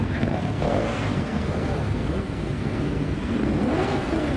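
A procession of motorcycles riding past close by, many engines running together in a dense, steady mass. One or two bikes rev up and back down in pitch as they pass, about a second in and again near the end.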